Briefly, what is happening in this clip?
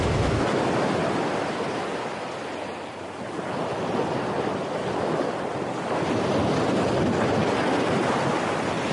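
Ocean surf breaking on rocks.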